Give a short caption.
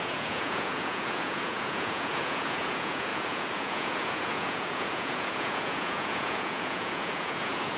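Rushing mountain river: a steady, even rush of white water over rocks.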